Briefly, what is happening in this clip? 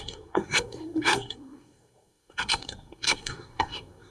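Takumitak Charge D2 steel tanto knife shaving wood off the point of a sapling stake, about ten short, crisp cuts in quick succession as the tip is refined.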